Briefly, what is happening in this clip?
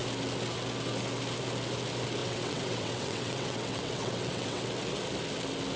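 Inside a car driving on a rain-soaked highway.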